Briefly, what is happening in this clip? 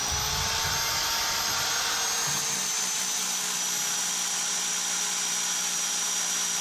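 Corded electric hammer drill boring a 12 mm masonry bit into stone, running steadily with a continuous motor whine over the grinding noise.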